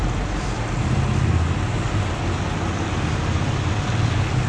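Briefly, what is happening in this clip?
Steady low rumble of city road traffic, cars and a van passing.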